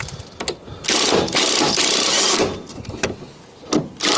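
Cordless impact wrench hammering a rear shock absorber bolt loose in two bursts: one about a second in lasting about a second and a half, and another starting near the end.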